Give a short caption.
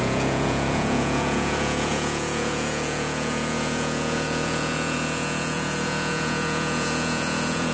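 Petrol lawnmower engine spun up by an electric drill on the flywheel nut, catching and running fast and steady with its throttle jammed open.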